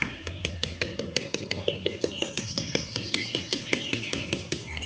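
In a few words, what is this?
birds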